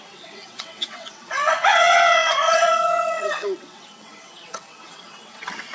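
Rubber chicken squeeze toy squeezed once, giving a single loud squawk of about two seconds. The squawk starts a little under one and a half seconds in, its pitch shifts and then holds steady before it cuts off.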